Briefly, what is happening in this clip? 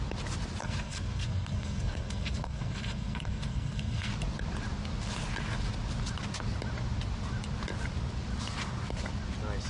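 Pickleball paddles striking a plastic pickleball in a fast back-and-forth volley drill.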